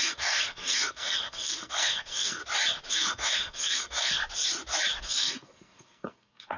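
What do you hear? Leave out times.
Hand plane shaving the edge of a wooden board held in a vise.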